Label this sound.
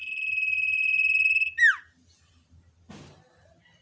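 common iora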